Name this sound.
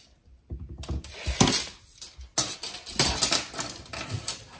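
handling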